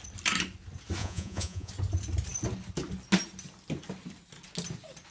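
Two Basenji dogs moving about excitedly on stairs and a wooden floor, with many sharp clicks and knocks from claws and paws and some faint whimpering.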